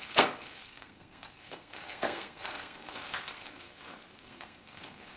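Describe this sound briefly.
Plastic packaging bags and wrap crinkling and rustling as small parts are pulled out and unwrapped by hand, with a few sharper clacks.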